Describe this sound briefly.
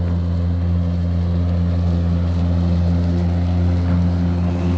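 Ryobi 40V brushless self-propelled multi-blade lawn mower running while mowing grass.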